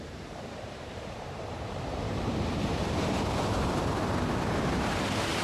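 A steady rushing noise with no distinct events, growing gradually louder throughout.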